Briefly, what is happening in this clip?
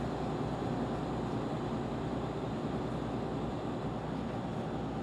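Mercedes-Benz Citaro C2 city bus's rear-mounted engine idling while the bus stands still: a steady low rumble that holds at one level throughout.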